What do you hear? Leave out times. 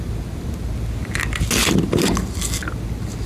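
Glossy slime peeled out of a plastic tub and dropped into a glass dish.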